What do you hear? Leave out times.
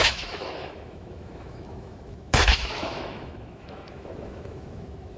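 Towed artillery howitzers firing a ceremonial 21-gun salute.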